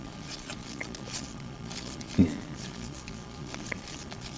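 Baseball trading cards being flipped through by hand: faint light clicks and rustles of card stock sliding over card stock, with one soft thump about two seconds in, over a low steady hum.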